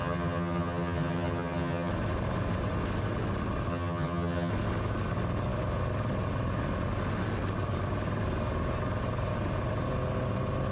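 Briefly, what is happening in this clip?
1978 John Deere Liquifire snowmobile's two-stroke engine running steadily at cruising speed.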